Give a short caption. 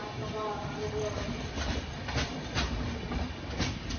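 Darjeeling Mail passenger train running, heard from an open coach door: a loud rumble of wheels with repeated sharp clicks over the rail joints.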